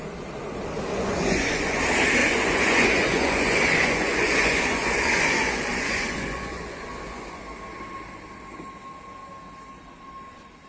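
A train passing: rumble and rail noise build up, stay loud for a few seconds, then fade away, with a thin steady whine lingering as it draws off.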